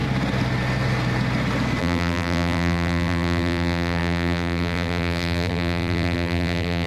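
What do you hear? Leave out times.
Heavy diesel truck engine running steadily, a low, even drone that holds one pitch throughout.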